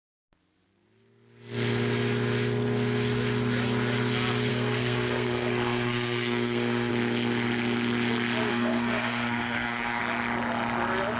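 Kestrel Hawk ultralight's engine and propeller running with a steady, unchanging pitch. It comes in quietly after about a second of silence, rising slightly in pitch, then turns loud about one and a half seconds in and holds steady.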